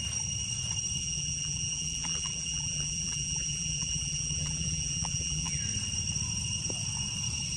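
Steady high-pitched drone of insects in forest, over a low rumble, with a few faint clicks and a short falling call about five and a half seconds in.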